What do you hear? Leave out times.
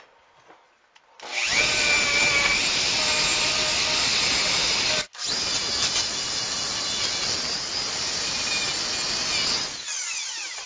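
Small handheld electric power tool running against a brass shotgun shell head, with a steady high whine over the motor noise.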